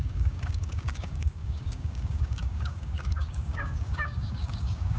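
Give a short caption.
Wild turkey flock foraging on gravel: many small irregular clicks from pecking and footsteps, with a few short calls, over a steady low rumble.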